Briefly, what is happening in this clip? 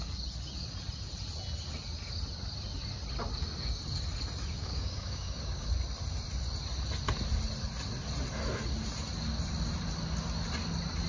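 Forest insects, crickets or cicadas, droning steadily at a high pitch, over a low rumble of wind and a few faint knocks.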